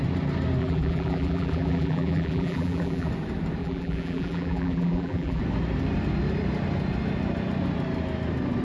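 Volvo side-loader garbage truck's engine running as the truck drives slowly round a bend, a steady low hum whose note changes about two and a half seconds in.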